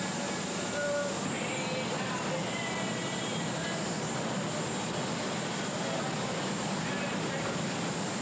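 Steady rushing noise of an automotive spray-paint booth: paint spray guns hissing and booth air moving without a break. Faint voices call out over it.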